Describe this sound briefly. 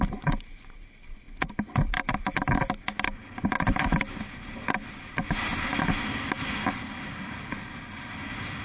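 Wind buffeting the microphone of an action camera worn by a paraglider pilot.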